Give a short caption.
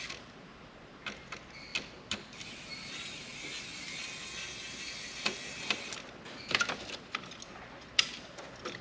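Kaiweets ES20 electric screwdriver's small motor whining as it backs screws out of a laptop, in two runs.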